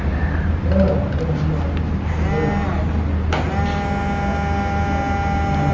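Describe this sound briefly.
Small DC mini water pump motor, switched on through a relay, whining steadily in two runs.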